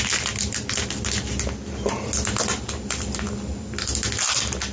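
Foil booster-pack wrapper crinkling and crackling as it is handled and opened, in irregular bursts, with a quieter lull just past the middle and a louder burst of crinkling near the end.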